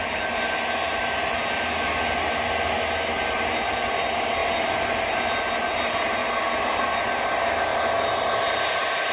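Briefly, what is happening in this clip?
Sound-equipped HO scale model diesel locomotives (MTH SD70M-2s with Proto-Sound 3.0) running under DCC control, giving a steady, loud drone of diesel engine sound from their onboard speakers together with the running noise of the train on the track.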